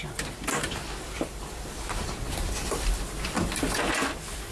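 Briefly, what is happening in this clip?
Handling noise as a hurdy-gurdy is picked up and settled on the player: scattered clicks, knocks and rustles, with no notes played.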